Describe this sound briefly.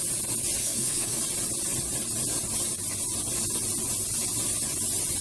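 Green pea paste sizzling in hot oil in a frying pan as it is stirred with a wooden spatula.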